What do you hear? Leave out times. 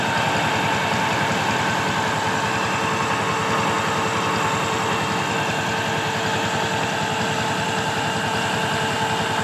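A 15 hp power tiller's single-cylinder diesel engine running steadily, belt-driving an irrigation water pump, with water gushing out of the pump's outlet pipe.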